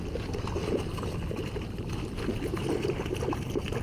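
Water lapping and trickling against a plastic kayak hull, with scattered small knocks and a sharp knock near the end.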